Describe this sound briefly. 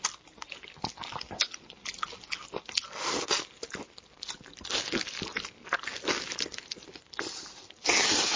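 Close-miked eating sounds: a person biting, chewing and sucking on sauce-coated braised meat, with wet mouth clicks and smacks throughout and a few louder bites or slurps along the way.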